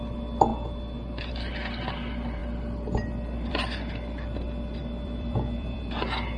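Soft, scattered clicks and taps as pieces of chopped pepper are dropped into empty glass canning jars. The sharpest click comes about half a second in. A steady low hum runs underneath.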